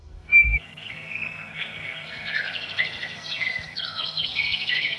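A short thump about half a second in, then several songbirds singing: a steady run of high chirps, quick trills and gliding whistles.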